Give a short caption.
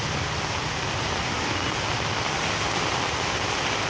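Heavy rain falling on a wet city street, a steady hiss.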